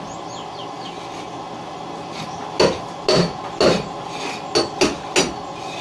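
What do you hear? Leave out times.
Hard objects knocking and clattering: about eight sharp, short knocks with a brief ring.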